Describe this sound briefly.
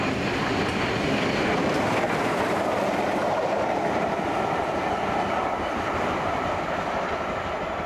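LMS Royal Scot class three-cylinder 4-6-0 steam locomotive 46100, running light with its support coach, passing close by and running away down the line.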